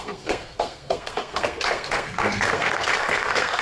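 Applause from a roomful of people: a few scattered claps at first, building to steady clapping about halfway in.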